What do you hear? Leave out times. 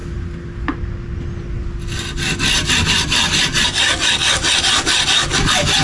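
Hand saw cutting through a bicycle's carbon fork steerer tube.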